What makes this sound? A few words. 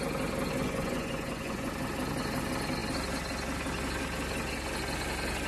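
excavator engine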